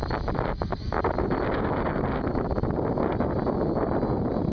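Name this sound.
wind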